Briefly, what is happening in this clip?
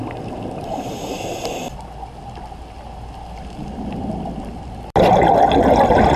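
Scuba diver breathing through a regulator underwater, heard through a GoPro's waterproof housing: a muffled steady wash with short hissing inhalations and louder surges of bubbling exhalation.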